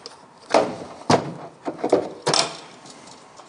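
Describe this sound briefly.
Small metal clicks and clinks as loosened hex nuts are spun off the studs of a boiler heat exchanger's top plate by hand and handled.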